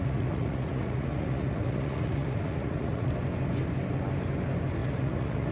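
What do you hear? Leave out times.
Glass-bottom tour boat's engine running steadily with the boat underway, a constant low drone with a rush of wind and water over it.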